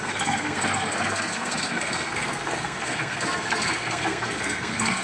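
Sonalika DI 745 III Sikander tractor's diesel engine running steadily at low speed as the tractor moves slowly forward.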